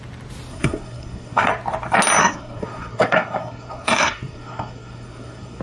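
Metal challenge coin picked up and turned over on a tabletop: a light click, then four quick clusters of clinks and scrapes, one with a short metallic ring.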